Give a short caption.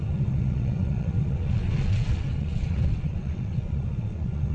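Cummins L9 diesel engine and Voith automatic gearbox of an Alexander Dennis Enviro500 MMC double-decker bus, heard from the rear seats near the engine, running steadily under way on the expressway with a deep, continuous rumble.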